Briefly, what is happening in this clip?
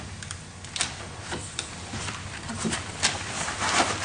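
Cloth towel wiping and rubbing around a car door window and frame, in short irregular strokes with light rustling and scraping.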